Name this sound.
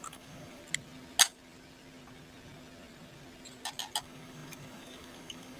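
handling noise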